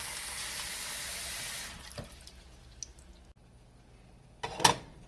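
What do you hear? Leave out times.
Kitchen tap running into a stainless steel pot of dried pinto beans in the sink, in two steady stretches, with quieter sloshing and small clinks between them as the beans are rinsed.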